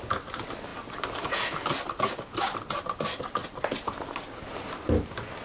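Handling noise: a run of quick scratches and clicks for about four seconds, then a single knock about five seconds in.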